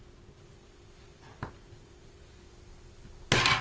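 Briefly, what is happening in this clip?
Sharp, scattered clicks and clatters of a hobby knife, steel ruler and plastic kit parts being handled on a cutting mat.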